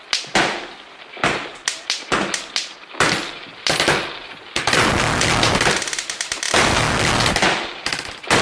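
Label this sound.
bangs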